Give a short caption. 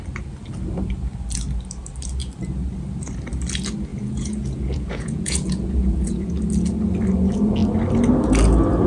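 Close-up mouth sounds of eating spaghetti bolognese.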